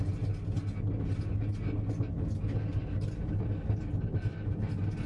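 The camera obscura cart rolls along a paved road: a steady, loud low hum with frequent rattling and knocks.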